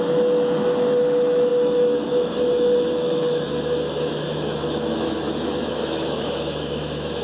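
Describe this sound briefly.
WAP-5 electric locomotive and its passenger coaches rolling past along the platform as the train pulls in.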